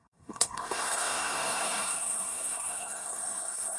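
Hot air gun switched on with a click, then blowing steadily with a faint hum, shrinking heat-shrink sleeving over a crimped spade terminal on a banana-plug lead.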